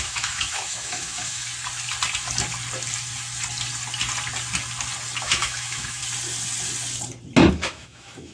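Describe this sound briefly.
Bathroom sink tap running, with water splashing over hands being scrubbed under it.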